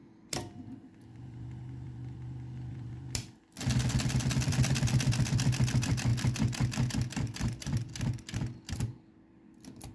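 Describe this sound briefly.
Olympia electric typewriter's mechanism.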